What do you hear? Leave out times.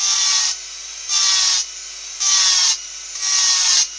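Small power tool grinding: the motor runs steadily and its pitch wavers as the workpiece is pressed against it in short strokes, each giving a harsh rasp.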